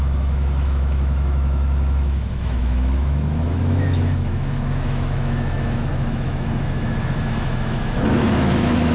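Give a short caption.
Cummins ISM diesel of a Freightliner FLD 112 semi tractor heard from inside the cab, pulling under load. The revs climb with a rising whine and drop off at each upshift, several times.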